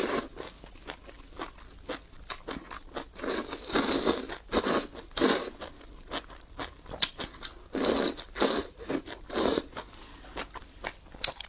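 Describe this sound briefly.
A person slurping noodles out of a spicy broth in several long, wet pulls, with chewing and small mouth clicks in between, close to the microphone.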